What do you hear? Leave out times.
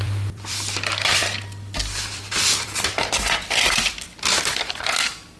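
Whisk stirring dry cocoa powder and flour in a glass bowl.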